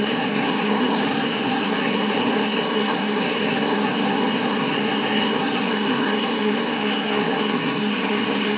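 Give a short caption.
Cooling-air blower of a turbine-blade thermal barrier coating demonstrator running steadily, blowing cooling air through the specimens with the heating switched off. A constant whirring hum with a high whine over it.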